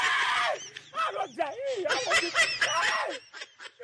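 A man's voice: a loud, rough shout, then a string of wordless wailing cries that rise and fall in pitch, the sound of him crying in distress.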